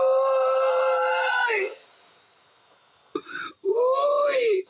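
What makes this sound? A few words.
human voice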